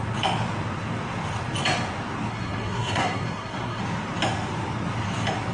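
A 5-inch draw knife shaving wood from the eye end of an axe handle, cutting in short, sharp strokes about every second and a quarter, six in all. A faint steady low hum runs underneath.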